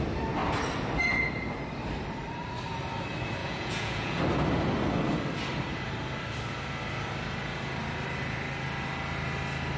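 New York City subway train sounds in the station. A rumble with a brief high squeal about a second in, a swell of noise a few seconds later, then the steady low hum of an R68 train standing at the platform.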